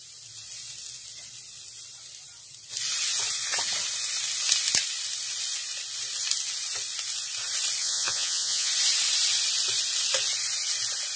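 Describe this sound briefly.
Squid and sautéed onions sizzling in hot oil in a pan.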